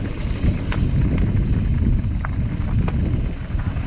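Wind buffeting the microphone as a mountain bike rolls fast down a dirt and gravel trail, with tyre noise on the loose surface. A few sharp clicks of the bike rattling over bumps come through.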